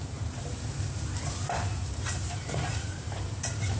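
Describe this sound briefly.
Wooden spatula stirring chicken pieces and spice paste in a wok, scraping and knocking against the pan at irregular moments.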